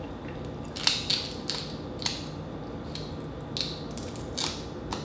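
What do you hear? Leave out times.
Cooked Dungeness crab shell being cracked and snapped apart by hand.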